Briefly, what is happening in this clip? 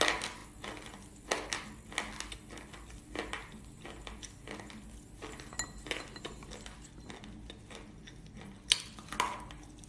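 Slate pencil being bitten and chewed close up.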